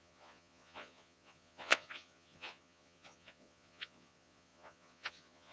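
Footsteps crunching on dry dirt and gravel at a slow walking pace, about two steps a second, with a sharp click a little over one and a half seconds in.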